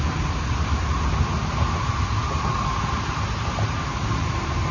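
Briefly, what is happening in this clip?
Washworld Razor Edge touchless in-bay car wash running: a steady hiss of water spraying onto the car, over a low rumble that swells and eases and a faint steady whine.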